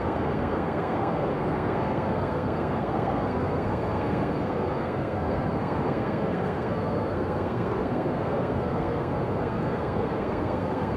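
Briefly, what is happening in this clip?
Steady rumbling background noise at an elevated Shinkansen line in the city, with a faint high steady whine.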